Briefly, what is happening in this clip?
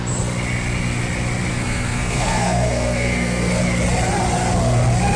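FPV racing quadcopter's Emax MT2204 2300kV brushless motors with four-blade props, heard through the quad's onboard audio over the video link.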